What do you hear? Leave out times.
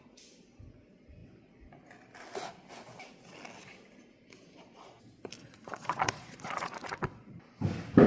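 A notebook being handled and laid down on a wooden floor.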